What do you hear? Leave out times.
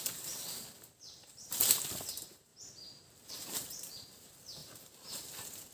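Rough-sawn wooden planks being handled and shifted in leaf litter: rustling and brief knocks and scrapes, a handful of them loud.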